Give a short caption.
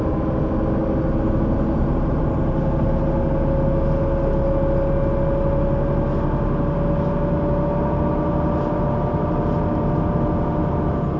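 Solaris Urbino 12 III city bus running with its diesel engine and ZF automatic gearbox, a steady drone whose tones rise and fall gently in pitch.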